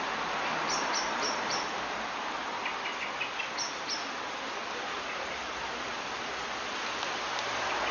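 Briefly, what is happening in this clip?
Steady hiss of rain falling, broken by groups of short high chirps from a small bird.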